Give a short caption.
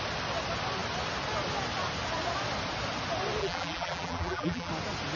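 Large park fountain with tall jets falling into its basin, a steady, dense rush of splashing water. Voices of people around it are faintly mixed in.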